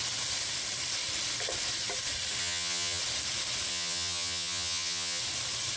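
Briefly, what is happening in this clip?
Onions, garlic and chopped tomatoes sizzling as they sauté in a stainless steel pan.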